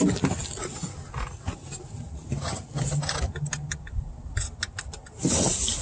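Scattered light clicks and taps of a small hand tool and gloved fingers on hoses and fittings in a car's engine bay, with a louder clatter near the end.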